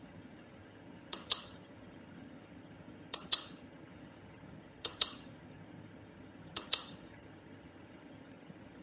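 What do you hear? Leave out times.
Push buttons on an emergency light bar's control box clicking.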